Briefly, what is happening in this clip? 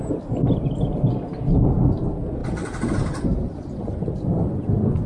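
Stormy weather outdoors: a low, uneven rumble that swells and ebbs.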